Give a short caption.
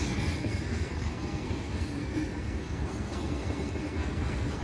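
Freight train of covered hopper cars rolling past close by: a steady, loud rumble of steel wheels on rail, with a few sharp clanks now and then.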